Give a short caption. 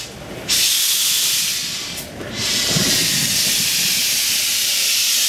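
Steam hissing loudly from a Peckett 0-4-0 industrial tank locomotive as it moves slowly past.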